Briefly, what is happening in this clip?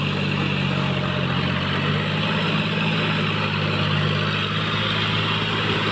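John Deere 5045D tractor's three-cylinder diesel engine running steadily as it pulls its cage wheels through a flooded, muddy paddy field.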